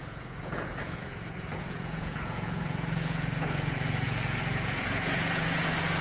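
A motor vehicle engine running close by, a low steady drone that grows louder toward the middle and swells again near the end, as a vehicle passes.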